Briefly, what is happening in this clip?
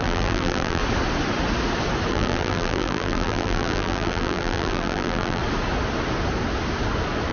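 Steady, unbroken rush of water from the Ryuzu Waterfall cascade on the Yukawa River.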